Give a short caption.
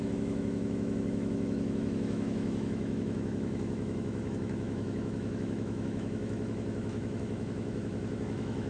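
Caterpillar 3406E inline-six turbo diesel pulling a Peterbilt 379, heard from inside the cab.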